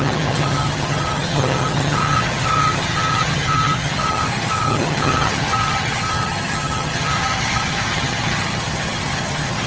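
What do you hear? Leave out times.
Sawmill band saw running and cutting through a thick wooden slab.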